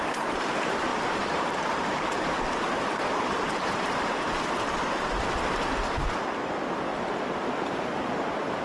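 Steady rush of river current. A low rumble builds about four and a half seconds in and stops suddenly, after which the sound is slightly duller.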